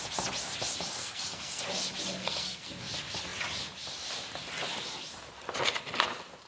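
Cloth duster wiping a chalkboard clean in repeated sweeping strokes, a steady rubbing scrape, with a few louder sharp sounds near the end.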